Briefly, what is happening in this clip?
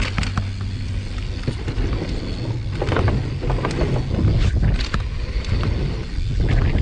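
Mountain bike riding fast down a dirt trail, picked up by a GoPro on the rider: a steady rush of wind on the microphone and tyre noise on dirt, broken by frequent knocks and rattles from the bike over bumps.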